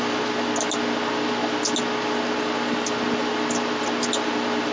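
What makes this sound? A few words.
computer mouse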